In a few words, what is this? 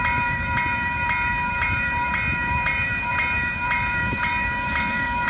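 level crossing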